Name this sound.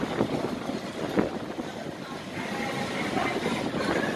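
road traffic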